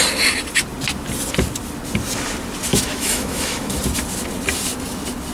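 Handling noise from an aluminium spindle housing being turned over in the hands and set down on a cloth-covered table: soft rubbing with a few short knocks, the sharpest at the very start and another about two and a half seconds in.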